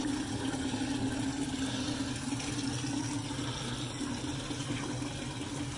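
Water draining from a steam boiler's drain spigot, pouring steadily into a partly full plastic bucket.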